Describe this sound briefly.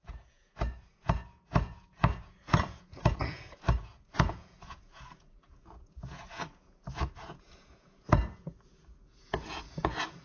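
Chef's knife chopping sliced salami on a wooden cutting board.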